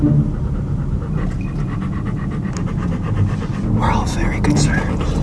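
A dog panting close to the microphone in a steady, quick rhythm inside a car.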